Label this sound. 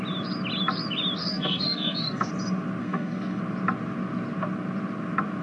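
clock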